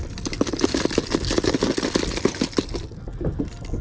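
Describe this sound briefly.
Hard plastic crankbaits clattering and scraping against one another as a hand rummages through a clear plastic tackle box.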